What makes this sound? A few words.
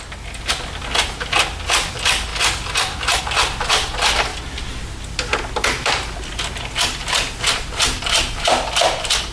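screwdriver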